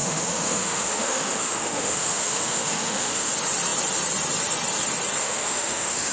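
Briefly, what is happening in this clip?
Global Power GPMK4 commercial pressure washer running, with a steady loud hiss of the high-pressure water jet over the hum of its electric motor and plunger pump.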